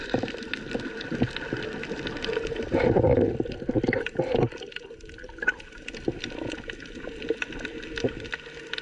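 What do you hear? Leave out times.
Underwater sound picked up by a submerged camera near snorkelers.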